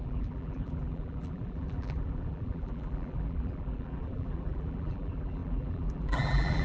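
A steady low outdoor rumble. About six and a half seconds in, the GEPRC CineLog 35 FPV drone's motors arm and start spinning at idle, a sudden, louder, steady whine of several pitches at once.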